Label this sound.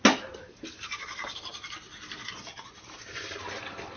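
toothbrush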